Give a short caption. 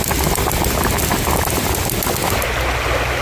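Chicken and egg curry boiling in a wok over a wood fire.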